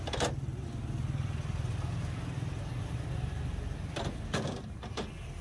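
A steady low engine hum, with a few sharp clicks about half a second in and three more near the end.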